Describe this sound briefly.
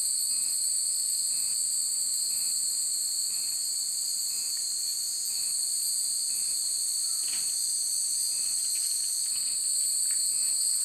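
Cicadas shrilling in a loud, unbroken high-pitched drone.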